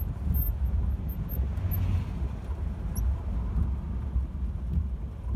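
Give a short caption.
1948 Ford Sportsman's original flathead V8 running as the car drives along, heard from inside the car as a steady low rumble mixed with road and wind noise.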